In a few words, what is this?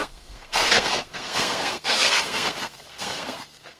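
footsteps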